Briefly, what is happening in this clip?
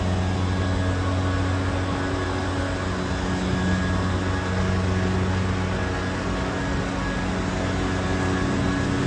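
Vehicle engine noise.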